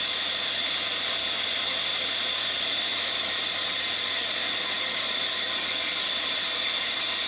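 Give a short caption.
Cormak ZX 7045 geared-head mill-drill running steadily with an end mill cutting down the face of an aluminium block.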